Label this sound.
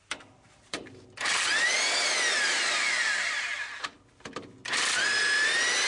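impact wrench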